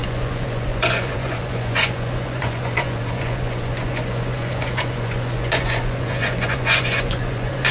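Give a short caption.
Irregular small clicks and taps of tools and wire being handled while wiring the radio's chassis, about nine of them spaced unevenly, over a steady low hum.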